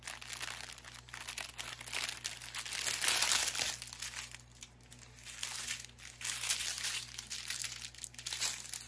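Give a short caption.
Small clear plastic bags of round diamond-painting drills crinkling and rustling as they are handled, in irregular bursts.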